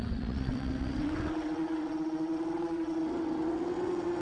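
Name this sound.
quadcopter motors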